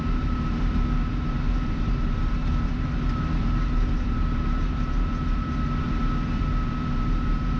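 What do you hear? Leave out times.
John Deere 2650 tractor's diesel engine pulling on the road, heard from the cab.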